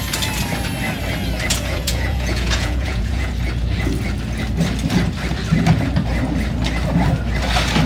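LUCAS mechanical chest-compression device running on a manikin, its motor and piston making a steady mechanical whirring and clattering as it delivers automated CPR compressions.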